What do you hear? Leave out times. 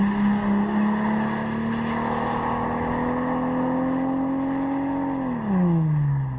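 Holden VT Commodore engine held at high revs through a burnout.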